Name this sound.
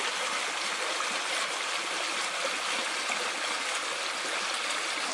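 stream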